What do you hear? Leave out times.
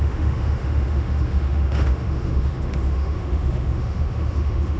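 Steady low engine rumble from a large yacht manoeuvring to dock, with a faint steady mechanical hum. Small birds chirp in short high notes over it throughout.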